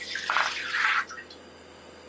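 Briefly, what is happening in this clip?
A few sharp clicks and knocks of kitchenware.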